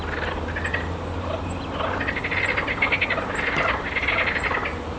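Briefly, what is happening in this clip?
Chorus of marsh frogs, many overlapping rattling, pulsed croaks coming in bursts one after another.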